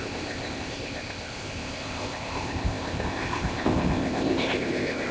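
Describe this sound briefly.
Freight cars of a passing train rolling by close: a steady loud rumble of steel wheels with clickety-clack over the rail joints.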